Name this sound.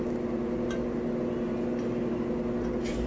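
machine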